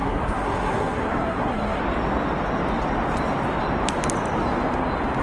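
Steady outdoor background hum of an urban park, with faint bird chirps and a few small clicks about three-quarters of the way through.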